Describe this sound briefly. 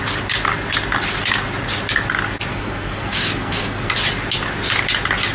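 Aerosol spray-paint can hissing as it sprays, full of short crackling spits.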